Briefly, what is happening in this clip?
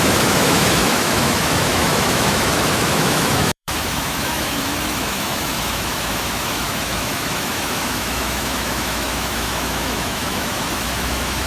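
Steady, loud rushing of heavy rain and floodwater running down a street.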